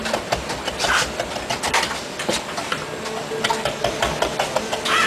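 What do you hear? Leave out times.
Stiff bristle brush sweeping wood chips off a freshly carved wooden relief.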